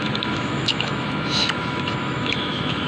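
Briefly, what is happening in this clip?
A person chewing crisp fruit rujak of raw mango and crystal guava in spicy sauce: a few soft crunches and mouth clicks over a steady background hiss.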